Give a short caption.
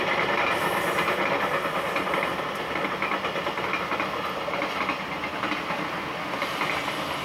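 Container freight train hauled by an EF510 electric locomotive, rolling past and decelerating hard under braking: wagon wheels clatter over rail joints.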